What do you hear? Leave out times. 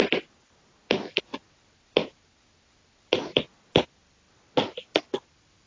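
Stylus tip tapping and clicking on an iPad's glass screen while writing by hand: about a dozen faint, short clicks at an irregular pace, some in quick pairs.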